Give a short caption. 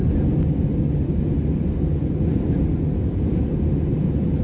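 Steady cabin noise of an Airbus A320 in flight, heard inside the cabin: an even low rumble of engines and airflow that stays the same throughout.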